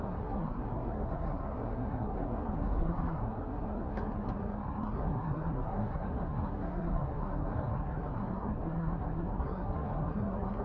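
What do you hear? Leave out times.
Scania bus engine and road noise heard from the driver's seat while cruising at highway speed: a steady drone with a low, even engine hum.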